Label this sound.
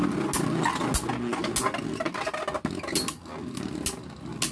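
spinning top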